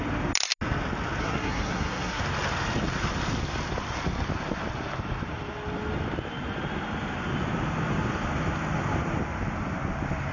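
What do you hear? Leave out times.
Diesel switcher locomotive engine running steadily as it creeps along slowly with a string of tank cars, a low, continuous rumble mixed with wind on the microphone.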